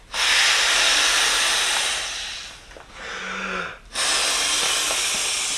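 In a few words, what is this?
breathing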